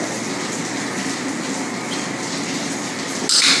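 Steady, even background hiss of room noise with no distinct event, then a short sharp hiss of breath or speech onset near the end.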